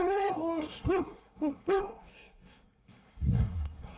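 A voice wailing in a series of high, wavering cries that rise and fall in pitch: one long cry at the start, then three short ones over the next two seconds. A low thud follows near the end.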